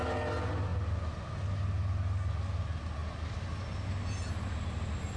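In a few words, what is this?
train horn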